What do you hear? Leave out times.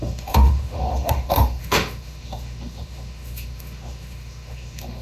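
Light, scattered clicks and ticks of a metal whip-finish tool and tying thread working at the head of a fly held in a vise.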